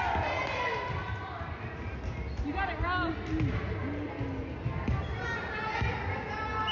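A volleyball bouncing a few times on a hardwood gym floor, sharp echoing knocks in a large gym, with voices around it.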